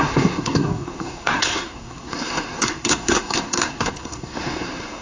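Hard plastic action-camera mount parts and the GoPro's clear plastic housing clicking and snapping as they are fitted together on the helmet mount: a quick run of sharp clicks at the start, two louder snaps about a second in, then scattered clicks.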